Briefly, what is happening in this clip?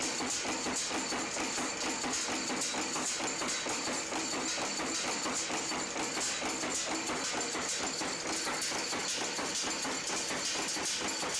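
N-6 wire nail making machine running, its punch and cutters striking the wire in a rapid, steady clatter of hammering strokes as it heads and cuts nails.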